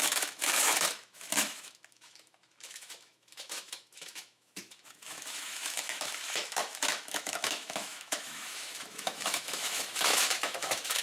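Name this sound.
bubble wrap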